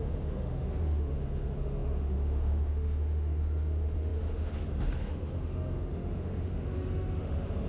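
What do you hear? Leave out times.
Inside a 2012 New Flyer D40LFR diesel city bus with a Cummins ISL9 engine, under way: a steady deep drone of engine and road, with faint whining tones that slowly drift in pitch as speed changes.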